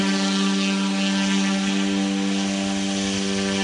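OMPHOBBY M2 Explore electric RC helicopter resting on its landing box with its motor and main rotor still spinning at a steady speed: an even buzzing hum with several overtones.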